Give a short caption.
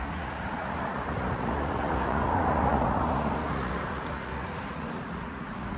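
A passing vehicle.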